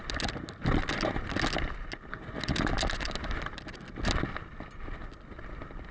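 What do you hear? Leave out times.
Mountain bike riding down a dirt downhill trail: tyres running over the ground and the bike clattering over bumps, with frequent sharp knocks.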